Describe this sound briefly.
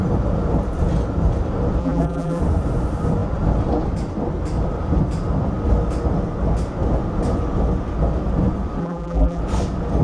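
Running noise inside a GE Silverliner IV electric commuter railcar travelling at speed: a steady low rumble of wheels on rail, with scattered clicks and clacks and a faint steady whine.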